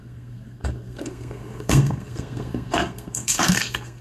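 Stiff clear plastic packaging crackling and clicking as the sealed lid of a Littlest Pet Shop toy tube is peeled open and pulled off. Single sharp clicks come about one and two seconds in, then a crinkly run of crackles a little after three seconds.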